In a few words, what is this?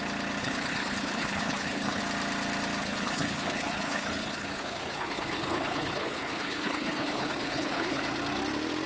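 tractor engine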